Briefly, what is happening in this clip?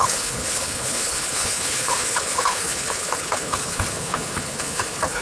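Chopped onions and tomatoes sizzling in oil in a wok, a steady hiss.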